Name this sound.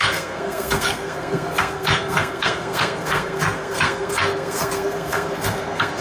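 kitchen knocks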